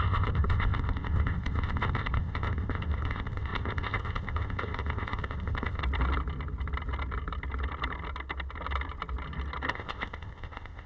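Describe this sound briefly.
Bicycle riding along the road at night, heard through a handlebar-mounted action camera's case: a steady, muffled low rumble of road vibration, broken by frequent knocks and rattles from bumps.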